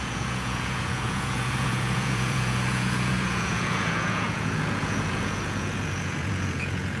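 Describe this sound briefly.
Off-road 4x4 engines working at low speed on a steep climb.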